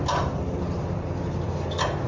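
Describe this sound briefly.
Sharp knocks and clanks from a ladder as a person climbs down it and steps off.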